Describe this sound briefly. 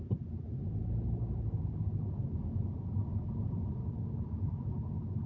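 Car road and engine noise heard from inside the moving car.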